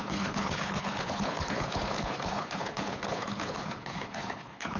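Sustained automatic gunfire: a long run of rapid shots, too fast to count, then a short last burst before it stops near the end.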